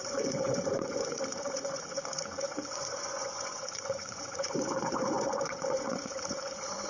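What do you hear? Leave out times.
Scuba regulator breathing recorded underwater.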